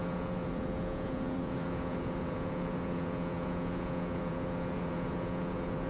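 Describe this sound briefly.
Hero Karizma XMR's single-cylinder engine running flat out at top speed, holding one steady high pitch, with heavy wind rumble on the microphone.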